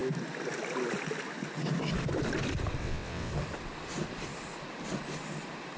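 River water running fast over stones and lapping at the rocks, with wind buffeting the microphone, strongest from about two to three seconds in.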